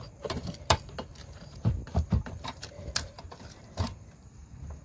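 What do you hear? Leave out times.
Irregular clicks, taps and light metallic clinks of hand work on an RV rooftop air conditioner: a utility knife and the unit's sheet-metal control box cover being handled.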